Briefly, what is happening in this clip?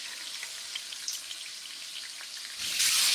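Battered Guyanese egg ball frying in a pan of hot oil, a steady low sizzle.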